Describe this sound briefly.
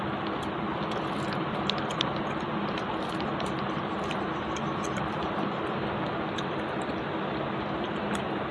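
A person chewing a mouthful of rice and curry, with scattered small clicks, over a steady hiss.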